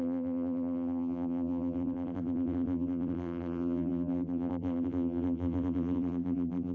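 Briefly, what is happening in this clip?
Suzuki Bandit 600's inline-four engine running hard on track: its pitch climbs under acceleration and drops sharply at each upshift, several times over.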